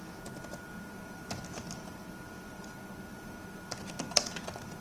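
Computer keyboard keystrokes: a few scattered taps at first, then a quicker run of typing in the last two seconds.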